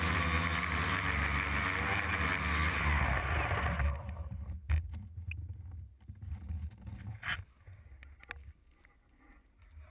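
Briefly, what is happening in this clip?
Homemade quadcopter's brushless motors and propellers running steadily in flight, heard up close from a camera on the arm.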